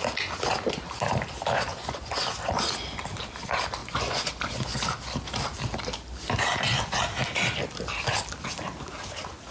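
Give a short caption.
Boston terrier licking a person's hand and fingers: quick, wet tongue smacks and slurps, over and over at an irregular pace.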